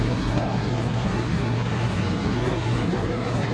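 A loud, steady low mechanical drone with a constant hum, like a motor running without change.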